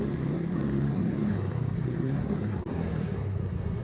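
Motorcycle engine running while riding, with a steady engine note that shifts in pitch about one and a half and two and a half seconds in.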